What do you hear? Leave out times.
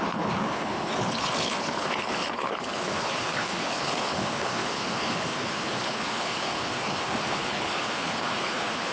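Stream water flowing steadily.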